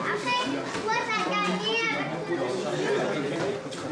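Several high-pitched voices, children's by the sound, calling and chattering, loudest in the first half, over a lower murmur of talk.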